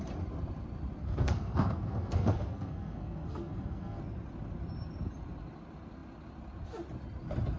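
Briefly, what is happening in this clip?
Garbage truck running.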